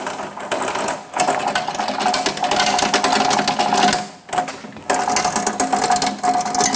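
Height crank of a Parkside planer-thicknesser being turned: the thicknessing table travels on its threaded spindles with fast ratcheting clicks and a squeak, in about four bouts with short pauses.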